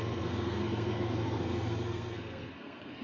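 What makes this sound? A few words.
diesel locomotive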